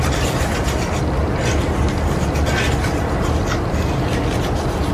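Small, faint scraping and ticking of metal parts as the front lens bezel ring of a Yashica Electro 35 GSN is fitted and turned by hand, over a steady low hum.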